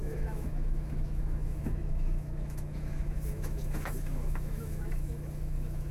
Atlanta, East Lake
MARTA East Lake to North Avenue 10/20/09 0637am
Fulton County, Georgia, United States of America